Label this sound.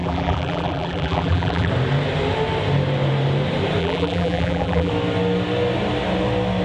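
drag car engine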